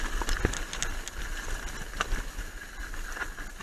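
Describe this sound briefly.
Mountain bike rattling over loose scree.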